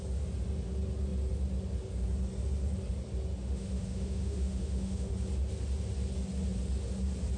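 Spray booth ventilation running with a steady low hum, under the hiss of compressed-air spray guns spraying a coating onto a car body; the hiss grows stronger about three and a half seconds in.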